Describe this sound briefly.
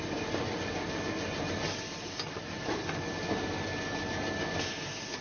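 Automatic jumbo toilet-paper roll cutting machine and its conveyor running.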